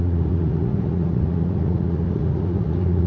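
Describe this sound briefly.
Cabin noise of a turboprop airliner in flight, heard beside the propeller: a steady low hum from the propellers over a broad rumble of engine and air noise.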